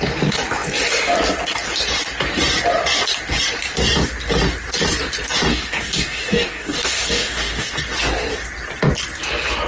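Mukbang eating sounds: chewing and lip smacking from two people eating rice and curry by hand, with fingers working the food on metal plates, as a run of short wet clicks and smacks. A sharper knock comes about eight and a half seconds in.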